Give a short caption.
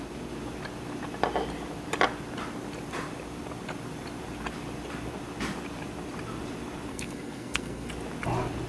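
A person chewing a mouthful of food close to the microphone, with soft mouth clicks and smacks at irregular intervals.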